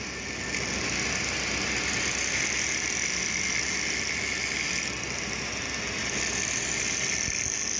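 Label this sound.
angle grinder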